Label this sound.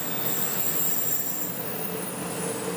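train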